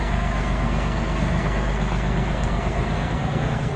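Tour launch's engine heard from inside the passenger cabin, a steady low hum whose note changes about three seconds in.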